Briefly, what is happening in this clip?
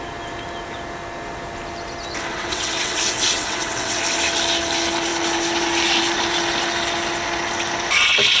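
Portable battery camp shower pump (Flextail Max Shower) running at low speed with a steady hum.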